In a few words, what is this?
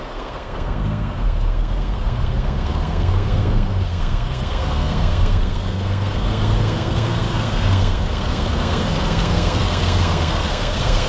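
car interior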